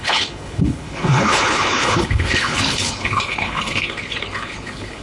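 A few sharp clicks and knocks, then water running from a tap for about four seconds, fading toward the end.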